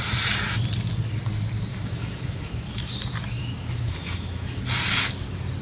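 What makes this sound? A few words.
hose nozzle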